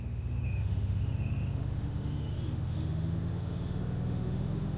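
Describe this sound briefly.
Car engine running and slowly gaining speed, its hum rising gradually in pitch.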